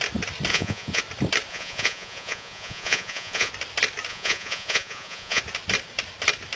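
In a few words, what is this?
engine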